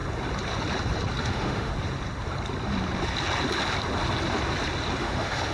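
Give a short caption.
Wind rumbling on the microphone over the steady wash of choppy sea water along a sailboat's hull.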